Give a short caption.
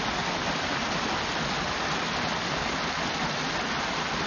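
Artificial waterfall: water pouring in a continuous sheet down a long wall and splashing into the shallow channel at its foot, a steady, even rush of falling water.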